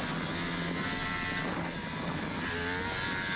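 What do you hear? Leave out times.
Ducati Panigale V4 sport bike's V4 engine, heard from onboard, revving hard and rising and falling in pitch over and over as the rider accelerates out of bends and rolls off for the next, with a few brief drops in level where the throttle closes.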